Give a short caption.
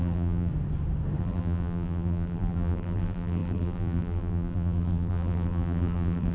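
Steady city road traffic noise rising from the street below, with a constant low hum.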